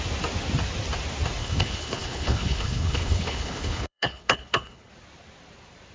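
Wind rumbling on the microphone with faint scattered ticks, cut off abruptly about four seconds in; then three sharp clicks in quick succession and a low steady hiss.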